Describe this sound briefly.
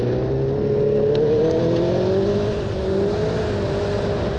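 Subaru rally car's flat-four boxer engine driven hard, its revs climbing and dropping again and again.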